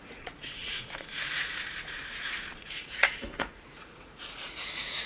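Diamond painting drills, tiny resin rhinestones, poured from a small plastic box into a 3D-printed plastic tray, a faint pattering rustle. Two light clicks come about three seconds in. Then the tray is shaken so the drills rattle across its ridges and separate.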